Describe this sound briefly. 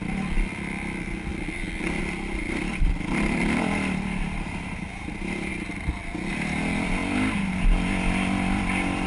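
Motocross bike engine heard on board while riding a dirt track, revving up and easing off again and again.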